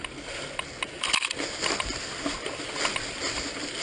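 Mountain bike ridden over a bumpy dirt trail: irregular clattering and knocks over a steady rolling noise, loudest in a short cluster of knocks about one and a half seconds in.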